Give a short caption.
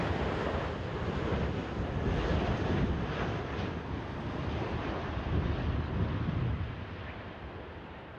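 Boeing 777-200ER airliner on final approach.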